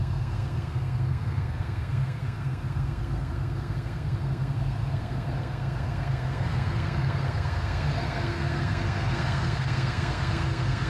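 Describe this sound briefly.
Two Norfolk Southern diesel-electric freight locomotives running under power, a steady low engine drone that grows gradually louder as they come out of the tunnel and pass close by.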